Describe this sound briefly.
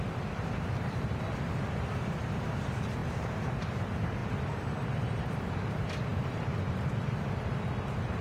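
Steady city street noise: a constant low traffic rumble, with a few faint clicks.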